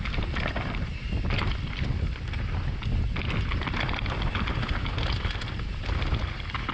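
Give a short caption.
Wind buffeting a helmet-mounted GoPro's microphone during a mountain-bike descent, with irregular rattling from the bike and its tyres over rough trail.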